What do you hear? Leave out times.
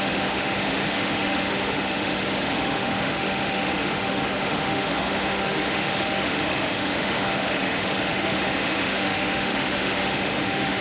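Swabbing unit's engine and machinery running steadily.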